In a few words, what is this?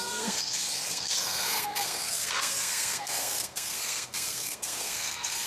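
spray can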